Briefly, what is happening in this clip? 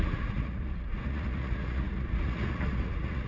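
Strong mountain wind buffeting the camera microphone.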